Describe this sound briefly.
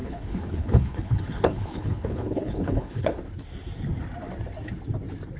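Wind buffeting the microphone and a steady low rumble of sea and hull noise on a small boat, with a few short knocks and faint voices.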